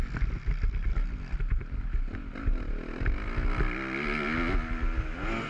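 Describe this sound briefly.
Dirt bike engine heard from on board, repeatedly revving up and falling back as it is ridden around a motocross track, over a constant low rumble.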